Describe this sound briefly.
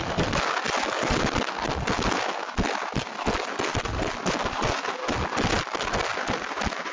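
Vedikettu, Kerala temple-festival fireworks, going off in a dense barrage: a rapid, unbroken string of bangs and cracks too fast to count.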